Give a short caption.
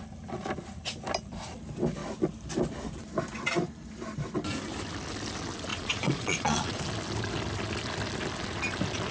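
A cooking utensil scraping and knocking against a pot or pan, many quick knocks in a row.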